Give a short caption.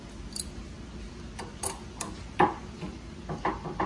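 A run of light metal clicks and taps as the relief-valve adjustment is worked.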